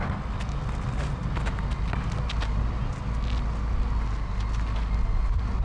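A few sharp knocks of a footvolley ball being struck or bouncing on the concrete court: a lighter one under half a second in and the loudest about two seconds in. Under them runs a steady low rumble.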